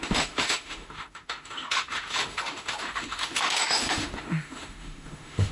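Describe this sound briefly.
Irregular clinks, rattles and knocks of fishing gear being handled on a boat deck, with short metallic clatters scattered throughout.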